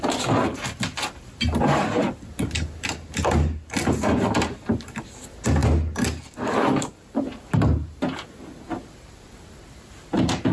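Construction paper being folded and handled on a tabletop, with several dull thunks from a desktop stapler pressing down through the folded paper pennant, the loudest about five and a half and seven and a half seconds in.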